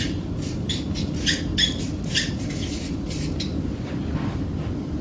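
Felt-tip marker squeaking on flip-chart paper in short, irregular strokes as words are written; the strokes stop about three and a half seconds in.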